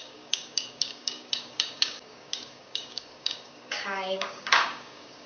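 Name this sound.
spoons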